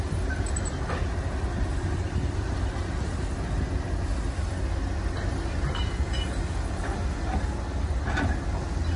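Diesel engine of a Kobelco hydraulic excavator running steadily under load as it lifts and swings a bucket of mud, with a short knock about seven and a half seconds in and a thump near the end.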